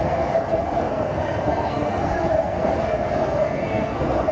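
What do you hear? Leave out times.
Small family roller coaster train running along its steel track, heard from a seat on board: a steady rumble of wheels on rail.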